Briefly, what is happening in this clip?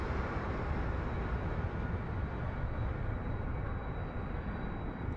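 Boeing KC-135R Stratotanker's four CFM56 (F108) turbofan engines running at taxi power, a steady deep rumble with a faint thin high whine.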